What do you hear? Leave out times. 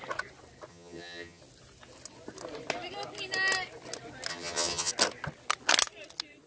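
Outdoor youth softball game: scattered calls and chatter from players and onlookers.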